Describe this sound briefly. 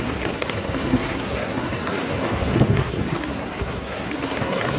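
Steady rushing water noise.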